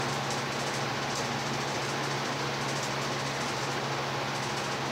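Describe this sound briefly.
Steady whir of room fans and an air conditioner running, with a constant low hum under an even rushing noise.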